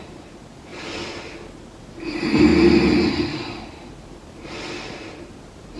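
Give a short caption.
A person taking slow, deep, audible breaths while holding a yoga pose.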